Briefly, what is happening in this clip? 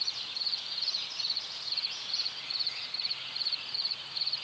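Steady outdoor animal chorus.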